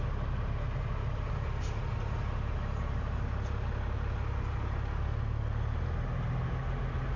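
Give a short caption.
Cat C15 six-cylinder diesel engine of a Peterbilt 389 semi truck running at low speed, a steady low drone that shifts in level a few times.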